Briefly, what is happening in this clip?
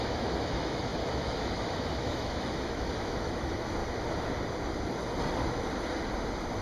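Steady rumble and rushing noise of a New York City subway train running, heard from inside the car.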